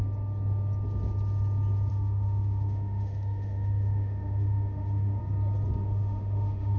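Eurostar Class 373 high-speed train running at speed, heard from inside the carriage: a steady low rumble with several steady whining tones over it, which change about three seconds in.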